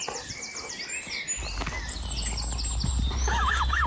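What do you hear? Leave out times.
Birdsong, with soft splashing as a pit bull and a boxer wade through a shallow stream.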